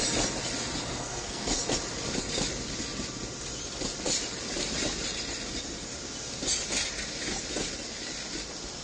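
A passenger train passing close by, its wheels clicking over the rail joints, the sound slowly getting quieter as it goes.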